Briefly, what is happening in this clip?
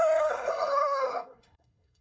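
A run of five crows from different roosters, cut one after another with short silent gaps between them.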